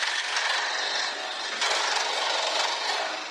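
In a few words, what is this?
saw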